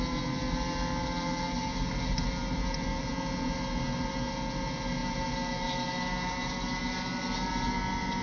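Mazda MX-5 Cup race car's four-cylinder engine heard from inside the cabin, running hard under throttle at a nearly steady pitch with a slight rise, over rumbling road and wind noise.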